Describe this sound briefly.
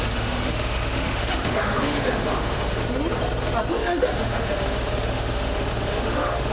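Steady low rumble of diesel construction machinery running on a building site, with voices heard over it.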